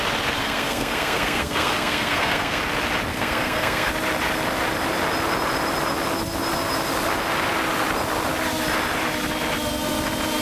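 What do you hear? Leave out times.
DJI Phantom quadcopter's motors and propellers whining steadily, heard from on board under heavy wind buffeting on the microphone.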